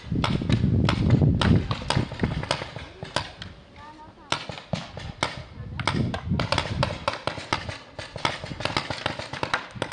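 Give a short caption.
Paintball markers firing during a game.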